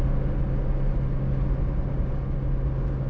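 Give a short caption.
Car driving on a highway.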